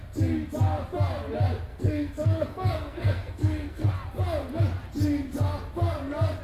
Students' protests in the Executive Yuan, Binaural recordings